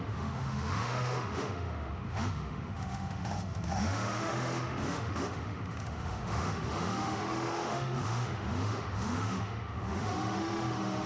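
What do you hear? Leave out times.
Monster truck engine revving hard, its pitch climbing and falling again and again as the throttle is worked.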